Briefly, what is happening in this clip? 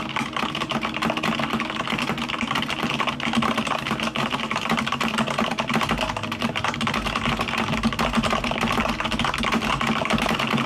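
Typing on a Corsair K95 RGB mechanical keyboard with Cherry MX Red linear switches, dampened with rubber O-rings. The keystrokes start slow and sparse.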